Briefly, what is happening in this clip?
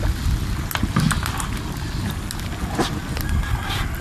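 Open log fire crackling under pots of boiling stew, with irregular sharp pops and snaps over a low rumble.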